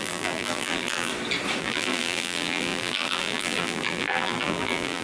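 Close-up chewing with lip smacking: irregular wet mouth clicks, a few louder ones about two, three and four seconds in.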